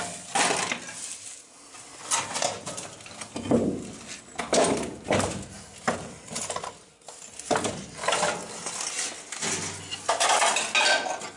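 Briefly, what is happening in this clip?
Loose rock and broken stone slabs clinking, knocking and scraping underfoot and under hand as people clamber over the rubble on a narrow tunnel floor: an irregular string of sharp clinks and knocks.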